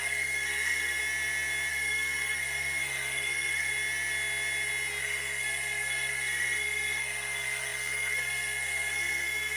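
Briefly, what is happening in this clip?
Industrial sewing machine's electric motor running with a steady high whine.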